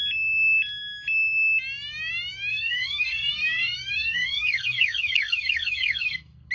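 Aftermarket motorcycle anti-theft alarm siren going off after the bike is touched, cycling through its tones: a two-tone warble, then repeated rising whoops from about one and a half seconds in, quick falling sweeps from about four and a half seconds in, and short separate chirps near the end.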